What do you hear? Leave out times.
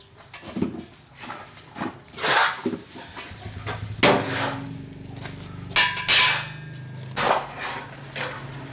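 Repeated sharp metal knocks and clanks from an old rusted wheelbarrow being handled and knocked about, over a steady low hum.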